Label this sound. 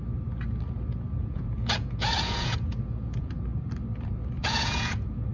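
cordless driver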